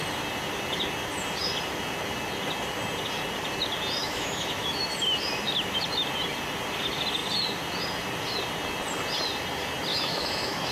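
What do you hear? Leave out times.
Small birds chirping and calling in short, scattered notes over steady outdoor background noise.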